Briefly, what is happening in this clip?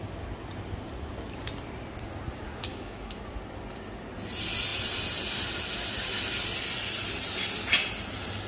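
Hot tempering oil (tadka) poured from the pan onto coconut chutney.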